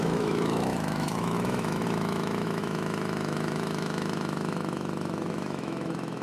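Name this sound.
motorized bicycle engine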